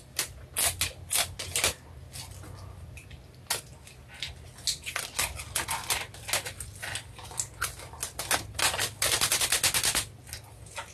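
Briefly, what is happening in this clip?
Plastic packaging of a Grande Drama mascara being worked open by hand: scattered sharp clicks and snaps.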